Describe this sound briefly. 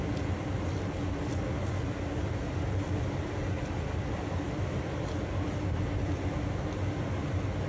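Steady hum of a kitchen ventilation fan.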